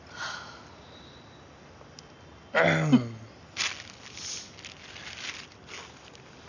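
A person laughing: one loud voiced laugh falling in pitch about two and a half seconds in, followed by a few breathy laughs.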